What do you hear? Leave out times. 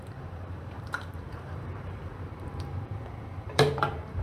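A metal ladle spooning thick yogurt raita with boondi into a glass bowl, with soft wet squishing plops.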